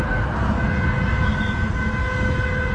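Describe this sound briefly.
Low engine and road rumble from inside a moving car.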